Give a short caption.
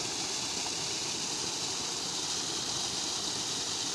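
Muddy runoff water pouring over a low earthen bank and splashing into a flooded channel below, a steady rushing.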